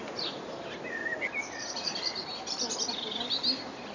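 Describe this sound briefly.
Several garden birds singing and calling in quick, overlapping chirps and trills, over the steady hiss of light rain.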